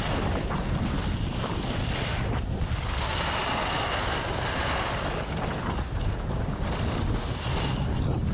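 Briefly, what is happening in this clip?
Wind buffeting the action camera's microphone as the wearer skis downhill at about 30 km/h, a steady rumble.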